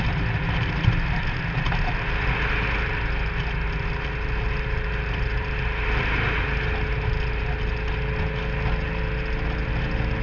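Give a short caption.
Supercharged 4.6-litre V8 of a 2003 SVT Mustang Cobra convertible running at freeway cruise with the top down, under heavy wind and road rumble on the microphone.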